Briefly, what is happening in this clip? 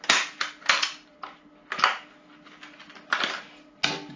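Newest-model Paslode cordless gas nailer test-fired.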